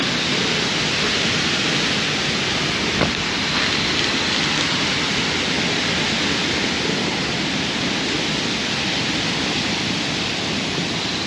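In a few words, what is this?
ambient noise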